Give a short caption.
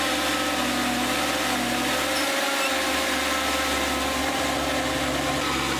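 Diesel engine of a Shantui crawler bulldozer running steadily while the dozer pushes dirt, its pitch dipping briefly a few times as the load changes.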